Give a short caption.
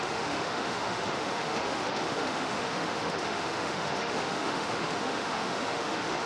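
Steady rainfall: an even, unbroken hiss of rain with no separate drops, thunder or other events standing out.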